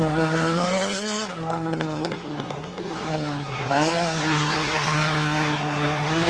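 Subaru Impreza rally car's turbocharged flat-four engine revving hard as the car is driven round a tight cone course, the note climbing and dropping over and over with gear changes and throttle lifts.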